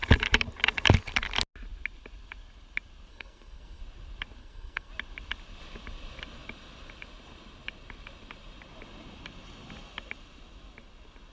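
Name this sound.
ocean surf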